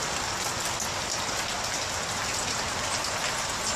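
Steady light rain with scattered drips, the water falling from a deck's under-deck drainage outlets.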